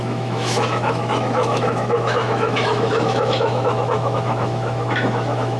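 A dog panting in quick, even breaths, a few a second, over a steady low hum.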